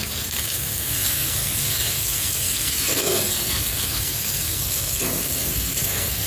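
Food sizzling steadily on a barbecue, an even frying hiss.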